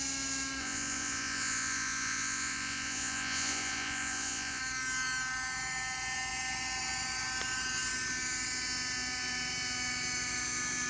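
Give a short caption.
Thunder Tiger Raptor 50 V2 nitro RC helicopter hovering: its glow engine and rotors give a steady high-pitched whine whose pitch drifts only slightly.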